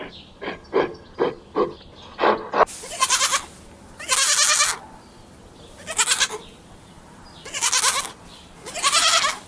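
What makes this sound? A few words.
goat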